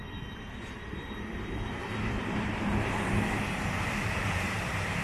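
East Midlands Railway Class 222 Meridian diesel multiple unit running through the station at speed. Its engine hum and wheel-on-rail noise swell over the first three seconds, then hold loud and steady.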